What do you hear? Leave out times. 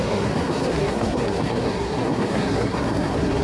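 Freight train tank cars rolling past close by.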